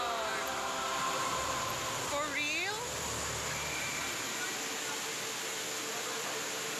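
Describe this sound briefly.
Steady rush of a fountain's water curtain cascading around its base.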